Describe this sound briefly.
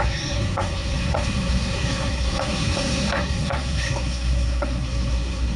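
Kitchen knife slicing shallots on a wooden cutting board: sharp knocks of the blade against the board, coming in short runs with pauses between.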